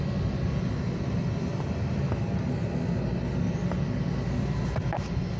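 Steady low mechanical hum, with two sharp clicks close together about four and a half seconds in.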